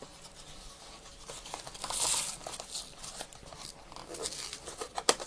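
A paper milk carton is handled and its gable-top spout pulled open, with papery scraping and tearing and a few sharp clicks.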